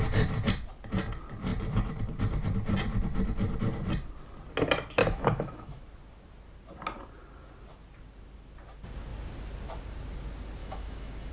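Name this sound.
file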